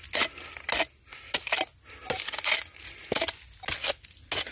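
A steel mattock striking into a bank of crumbly weathered rock and clay, about eight sharp blows at roughly two a second, each followed by a brief rattle of loosened gravel.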